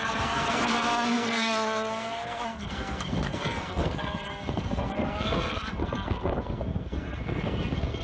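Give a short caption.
Rally cars at full throttle on a gravel stage passing one after another, their engines revving up and down in pitch through the gears.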